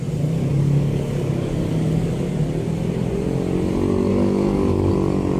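A steady engine drone that grows louder over several seconds.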